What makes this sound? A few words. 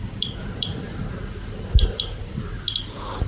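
Geiger counter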